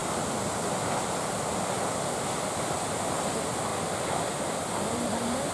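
Düden Waterfall, about 40 m high, pouring off the cliff into the sea: a steady, unbroken rush of falling water.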